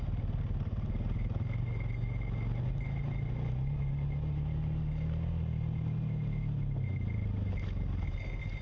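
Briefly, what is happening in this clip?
Off-road vehicle's engine running while driving a rough trail.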